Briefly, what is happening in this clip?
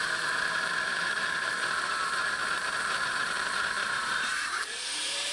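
Angle grinder running under load, grinding metal with a steady high whine.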